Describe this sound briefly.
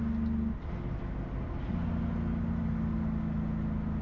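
Kenworth K200 cabover's Cummins diesel engine running at cruise, heard inside the cab over tyre and road noise.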